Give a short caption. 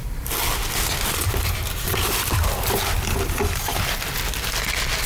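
Wig hair rustling and crackling as fingers fluff and tousle it, with scattered small clicks.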